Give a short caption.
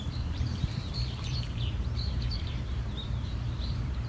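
Small birds chirping on and off throughout over a steady low outdoor rumble.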